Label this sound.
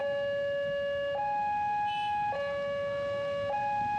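crossing siren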